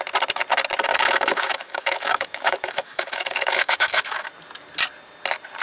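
Hobby knife blade scraping and gouging away hardened scenery material in quick, rasping strokes for about five seconds. Then a few scattered light clicks and taps.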